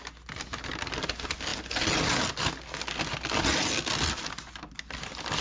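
Fries being shaken in a paper bag with seasoning: the bag crinkles and rustles in several bursts.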